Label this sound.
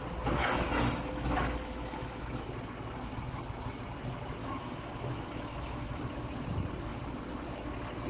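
garbage truck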